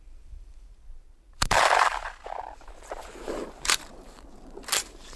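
A single loud 20-gauge shotgun shot with a short ringing tail, followed by two shorter sharp clicks about a second apart.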